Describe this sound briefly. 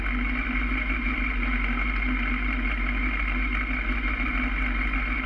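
Honda Hornet's inline-four engine idling steadily in neutral at a standstill.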